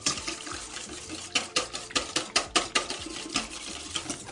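Wire balloon whisk beating liquid cream in a stainless steel bowl: rapid, regular clicks of the wires striking the metal, about five a second, over a light sloshing. The clicks are loudest in the middle.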